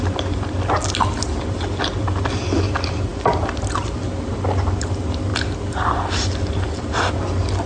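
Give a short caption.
Close-miked biting and crunchy chewing of crispy fried chicken food: a breaded chicken burger and sauce-dipped fried nuggets. Irregular crisp crackles and louder bites come through.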